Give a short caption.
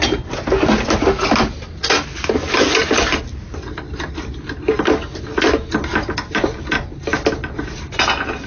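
Metal cookware, a two-part grill pan and a cassette gas stove, being handled and set down on a wooden counter: a run of clatters and knocks.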